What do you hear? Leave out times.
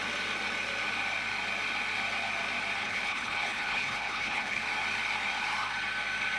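Mini milling machine's spindle running a twist drill through a metal block held in a vise.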